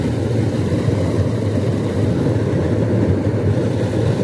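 Steady low rush of water pouring over a small drop in a narrow stream.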